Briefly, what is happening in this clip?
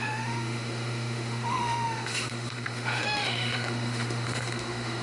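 A cat meowing repeatedly: about five high-pitched mews that fall in pitch.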